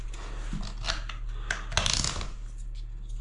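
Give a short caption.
Plastic tile-levelling clips and wedges being handled and pushed into place between wall tiles: a run of irregular clicks, scrapes and rubbing strokes, over a steady low hum.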